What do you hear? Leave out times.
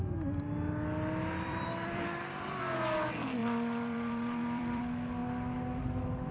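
A supercharged Ford Shelby GT500 V8 and a Lamborghini Gallardo accelerating hard at full throttle, the engine note climbing in pitch.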